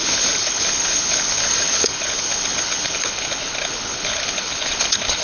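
Steady faint outdoor hiss with about five sharp, irregularly spaced clicks from a handheld camera carried by someone walking over rock and grass.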